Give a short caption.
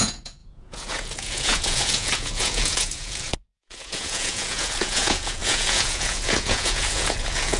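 Plastic bag and foam packaging crinkling and rustling as an IP camera is unwrapped by hand, with light clicks and knocks of the cardboard box being handled.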